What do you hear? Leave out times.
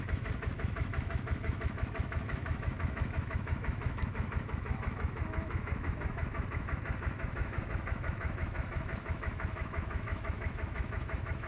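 A small engine running steadily at a low, even speed, its beat regular throughout.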